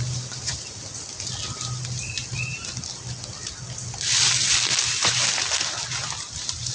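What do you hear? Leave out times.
Nylon tent fabric rustling and flapping as it is handled, in several loud bursts.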